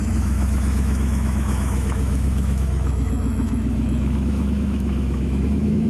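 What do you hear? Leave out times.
Jeep Grand Cherokee WK2 running, a steady loud low drone of engine and drivetrain.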